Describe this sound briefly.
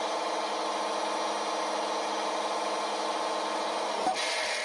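Simulated truck engine sound from a GT Power RC sound module, played through its small speaker. It runs steadily and shifts in pitch a few times.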